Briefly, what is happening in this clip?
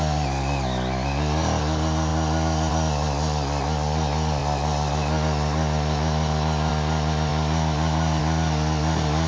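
Small engine of a CY walk-behind hand tractor (rotary tiller) running steadily while its tines churn through soil.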